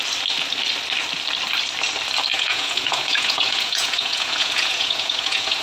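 Chicken pieces frying in hot oil in a kadhai over a medium gas flame: a steady sizzle with many scattered crackles and pops.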